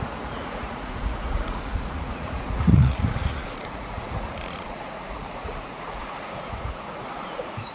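Ultralight fishing reel ratcheting and clicking while a hooked large bass pulls on the line. There are two short, sharper bursts about three and four and a half seconds in, the first with a low thump, over a steady rumble of wind and handling.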